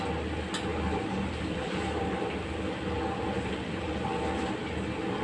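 Gas range burner running under a wok of curry: a steady rumble with a low, uneven throb, while a ladle stirs the pan. There is one light clink of the ladle against the wok under a second in.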